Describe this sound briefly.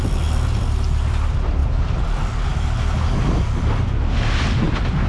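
A boat's engine running steadily at trolling speed as a low, even rumble, with wind buffeting the microphone.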